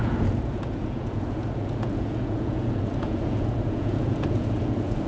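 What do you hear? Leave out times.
Steady engine and tyre noise of a car driving at highway speed on a wet road, heard from inside the cabin as a continuous low rumble.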